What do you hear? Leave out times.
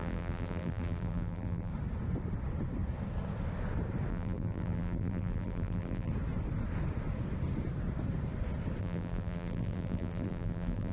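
Ocean surf breaking and washing in.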